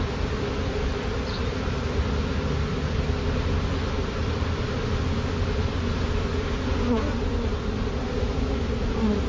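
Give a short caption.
A swarm of honey bees buzzing in a steady, many-layered hum as the shaken swarm walks into its new hive box, with three brief louder buzzes.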